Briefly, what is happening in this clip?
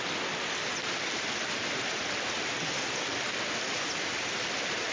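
Steady rush of river rapids pouring over rocks at a waterfall, an even, unbroken noise.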